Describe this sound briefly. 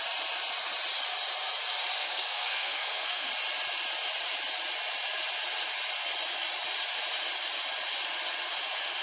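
Electric heat gun blowing steadily, a continuous rushing hiss with a faint whine. It is held on the frost-covered end of a liquid-nitrogen supply hose to thaw the frozen connector so it can be unscrewed.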